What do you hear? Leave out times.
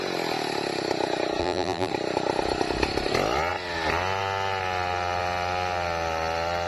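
Chainsaw running at high revs as it cuts through felled sengon trunks and branches. The engine pitch sinks and climbs again several times as the cuts go on.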